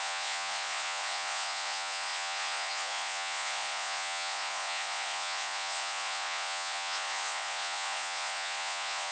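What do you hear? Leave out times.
Small solar fountain pump's spray falling back onto pond water: a steady splashing patter, with a faint steady tone underneath.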